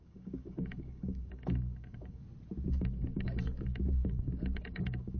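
Water slapping and lapping against the hull of a bass boat sitting on open water, a steady low rumble that swells unevenly, with a few short runs of quick clicks.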